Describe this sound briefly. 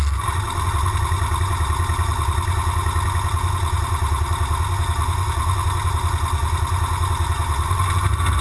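Side-by-side UTV's engine running under way, heard from inside the open cab.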